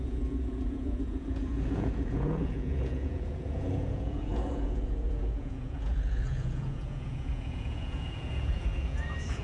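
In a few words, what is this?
car engine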